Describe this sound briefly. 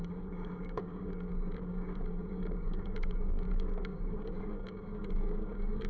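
Road traffic passing on a busy avenue, heard from a moving bicycle: a steady heavy rumble of wind and road noise on the camera's microphone, engines passing alongside, and scattered sharp knocks.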